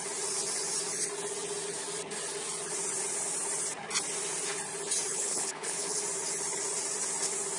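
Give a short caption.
Airbrush spraying paint, a steady hiss of air that cuts off briefly a few times.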